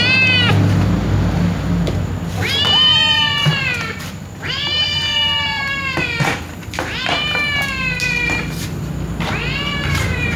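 Domestic cat meowing: about five long, drawn-out meows one after another, each rising then falling in pitch, with short pauses between.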